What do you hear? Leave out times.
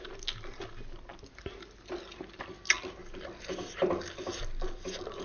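A person chewing a mouthful of catfish curry, with a few sharp mouth clicks. A short hummed voice sound opens it.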